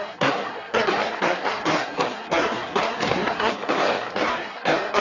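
Firecrackers exploding in a rapid, irregular barrage, several sharp bangs a second overlapping one another.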